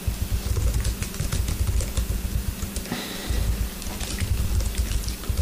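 Typing on a computer keyboard: a quick run of keystrokes that pauses briefly a little past the middle, then carries on.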